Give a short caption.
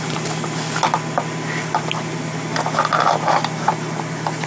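Irregular hard plastic clicks and knocks from a corgi's nose and paws working the lids and compartments of an Aikiou plastic puzzle feeder, with a couple of short scrapes.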